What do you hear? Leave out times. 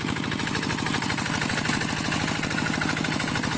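Two-wheel walking tractor's single-cylinder diesel engine running steadily as its steel cage wheels churn through a flooded, muddy rice paddy.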